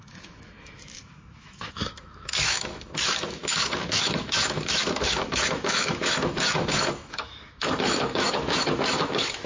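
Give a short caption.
Hand socket ratchet clicking as it tightens the bolts of a caster-kit saddle under a car.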